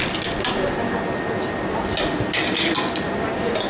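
Metal skimmer ladle knocking and scraping in a frying pan while cooked mussel shells clatter against each other and the pan as they are scooped and tipped into a plate. The sound is irregular clinks and clicks, with a small cluster near the end.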